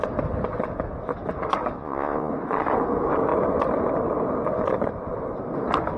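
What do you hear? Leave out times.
Skateboard wheels rolling on a concrete sidewalk, a steady rolling rumble broken by sharp clacks as the wheels cross the joints and cracks between slabs.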